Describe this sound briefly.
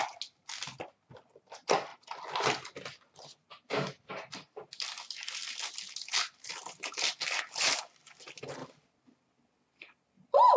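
A sealed trading-card hobby box being opened by hand: wrapper and packaging torn and crinkled in irregular short rustles and scrapes.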